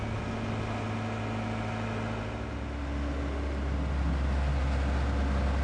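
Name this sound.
boat engine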